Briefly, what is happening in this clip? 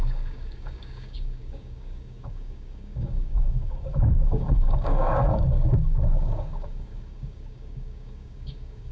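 Plastic sit-on-top fishing kayak scraping and bumping as it runs onto a sand beach and is dragged ashore: several rough bursts over a steady low rumble.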